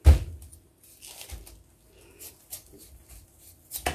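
A heavy Korean radish set down on a plastic tarp with one sharp thump just after the start. Faint rustling and scraping follow as the radishes are shifted across the tarp.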